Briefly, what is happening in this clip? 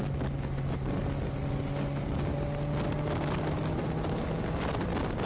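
Onboard sound of a VITA-01 race car's 1.5-litre four-cylinder engine under load, its pitch climbing slowly through long pulls and dropping at shifts and braking, under heavy wind and road noise from a wet track.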